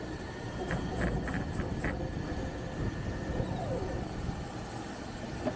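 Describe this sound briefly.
A wheel lathe cutting a wheel, running steadily with a thin high squealing whine from the cut.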